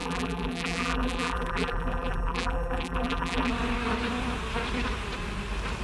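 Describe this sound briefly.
Swarm of bees buzzing.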